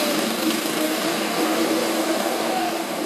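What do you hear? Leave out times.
Gas backpack leaf blower running and blasting air.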